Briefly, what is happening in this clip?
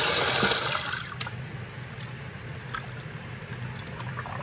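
Kitchen tap running into a stainless steel bowl of rice being rinsed by hand to wash out the starch.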